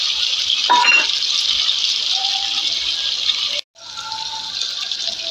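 Tomatoes sizzling in hot ghee in a steel kadhai, a steady frying hiss. It cuts out for an instant just before four seconds, then carries on.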